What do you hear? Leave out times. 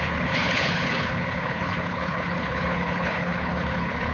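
Heavy diesel engines running steadily: a semi truck idling and a Hitachi Zaxis 270 excavator working as it swings its bucket over the truck's container.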